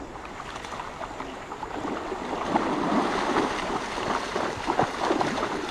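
Lowland tapir splashing as it wades through shallow river water, the splashes growing louder and more frequent about two and a half seconds in.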